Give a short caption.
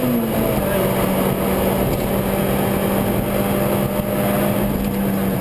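Rally car engine heard from inside the cabin, accelerating flat out along a straight: its pitch climbs slowly in each gear.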